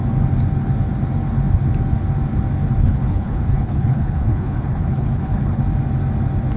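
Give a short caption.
Steady low rumble of background machine noise with a thin constant hum above it, and a couple of faint clicks.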